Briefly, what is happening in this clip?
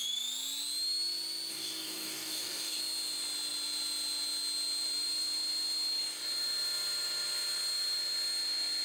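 Outrage Fusion 50 electric RC helicopter with a Scorpion 4025-630kv motor spooling up.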